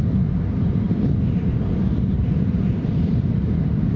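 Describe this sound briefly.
Steady low rumbling outdoor noise, even and unbroken, with no distinct calls or other events standing out.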